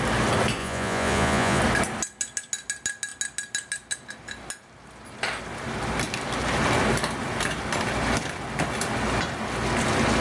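An egg beaten in a glass measuring cup: a fast, even run of clinks for about two and a half seconds. Before and after it, crab claws in sauce sizzle in a frying pan, the sizzle rising again as the beaten egg is poured into the pan.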